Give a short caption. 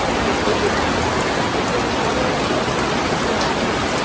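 Steady rain falling on wet stone paving and grass, an even hiss of many drops.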